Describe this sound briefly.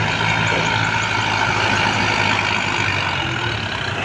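Diesel engines of Kubota farm tractors and other heavy equipment running steadily as a slow convoy passes close by, with their road and engine noise overlapping.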